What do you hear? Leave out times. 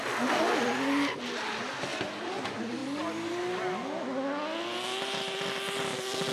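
Drift car engine revving hard up and down as it slides.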